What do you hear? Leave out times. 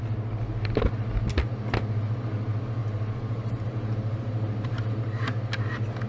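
A handful of sharp metallic clicks and clinks from handling a used dual-mass flywheel whose damper springs are broken, over a steady low hum.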